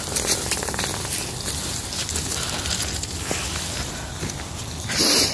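Light scattered clicks and steps of a hike on a muddy trail, with the light conditioning chain on a dog's weight harness clinking as it drags. Near the end comes one short rushing noise, the loudest sound.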